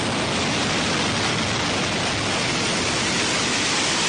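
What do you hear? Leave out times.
Rolls-Royce Marine Spey gas turbine running on a test stand: a loud, even rushing noise with no distinct tones.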